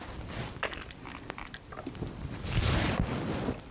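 A can of hard seltzer being shotgunned, with small clicks and gulping. A sharp crack comes about three seconds in, in a brief rush of noise, as the can is opened.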